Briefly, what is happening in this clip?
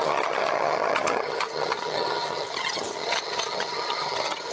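Rooftop package unit with its gas furnace running, giving a steady mechanical hum with a few level tones.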